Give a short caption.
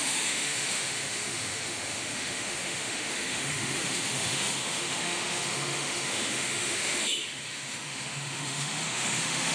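Steady street traffic: vehicle engines running and passing.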